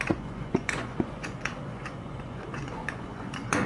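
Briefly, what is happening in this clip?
Irregular light clicks and taps from the metal adjusting rod and wooden halves of a hat stretcher being turned and handled by hand.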